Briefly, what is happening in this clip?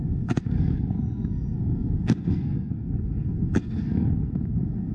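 Aerial fireworks.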